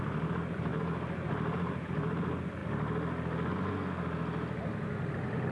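Pulling tractor's diesel engine running under heavy load in a steady drone as it pulls down the track.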